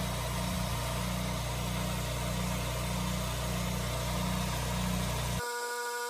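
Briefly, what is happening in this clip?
A 4 gpm pressure washer running under load, its engine holding a steady pulsing note while water jets from the wand into a bucket; the unit is plumbed straight with no downstream injector.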